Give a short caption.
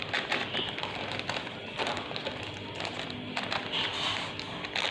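Baking paper crinkling and rustling in short, scattered bursts as a sponge roll cake is rolled up in it by hand.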